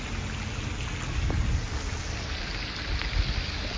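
Steady outdoor background noise picked up by a phone microphone: an even hiss with a low rumble beneath it.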